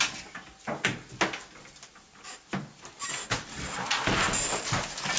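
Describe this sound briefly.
National Wheel-O-Vator residential elevator: a string of clicks, knocks and sliding noises as its door and gate are worked.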